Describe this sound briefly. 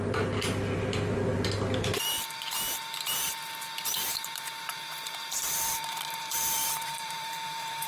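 Handling noises on a workbench: cables dragged across the table, with light clicks and taps from plastic connectors and the plastic housing of a pan-tilt camera mount.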